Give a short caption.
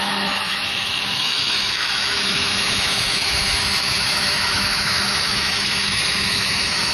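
Z-scale model train running on its track.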